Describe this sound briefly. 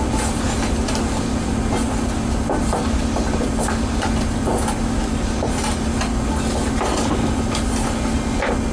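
Irregular light clicks and taps of cut potato fries knocking against a metal mixing bowl as they are tossed with spices by hand.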